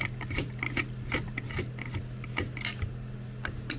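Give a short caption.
Hand screwdriver turning out the screws of a car air compressor's plastic end housing: a run of small irregular clicks and scrapes as the screws turn.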